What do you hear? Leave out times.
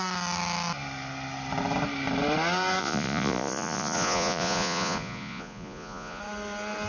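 Ski-Doo 670 Rotax twin-cylinder two-stroke snowmobile engine in a Honda Pilot buggy, revving hard and easing off again and again as it is driven. The pitch rises and falls.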